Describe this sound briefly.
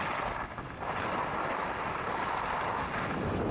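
Wind rushing over the microphone of a camera carried by a skier going downhill, mixed with the hiss and scrape of skis on packed snow.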